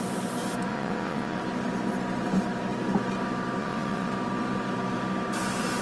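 Gravity-feed airbrush spraying, a steady hiss of air that stops about half a second in and comes back near the end. Between the two, a steady low hum carries on with two faint soft knocks.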